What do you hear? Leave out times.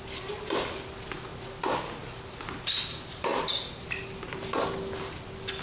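Tennis rally.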